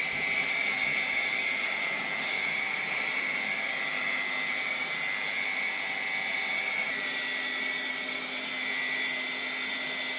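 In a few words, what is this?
vacuum cleaner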